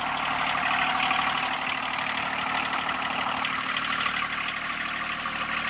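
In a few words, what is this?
tractor engine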